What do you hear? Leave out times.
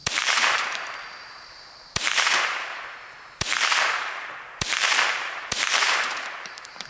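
Ten rifle shots from a .22 rifle, fired one at a time at an uneven pace.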